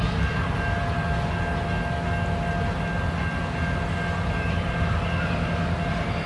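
Diesel locomotive engine running with a low steady rumble, a few faint steady whining tones above it.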